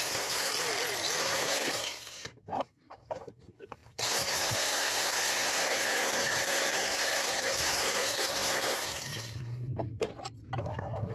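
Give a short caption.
Angle grinder grinding the steel of a cleaver blade clamped in a vise, its motor pitch wavering as it bears on the metal.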